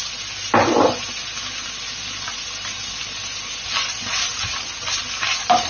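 Green beans, beef mince and onion sizzling in a frying pan as a wooden spatula stirs them, scraping through the food in the second half. A sharp knock comes about half a second in, and a louder one near the end.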